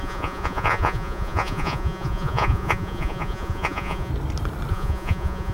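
Water at a rolling boil in a steel cup on a Swiss army Notkocher 71 gel-fuel stove: irregular sharp pops and crackles over a steady low rumble.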